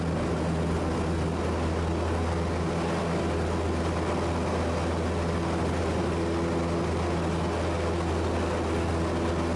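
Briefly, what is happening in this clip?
Cessna 172's piston engine and propeller running at takeoff power, heard from inside the cockpit: a loud, steady drone.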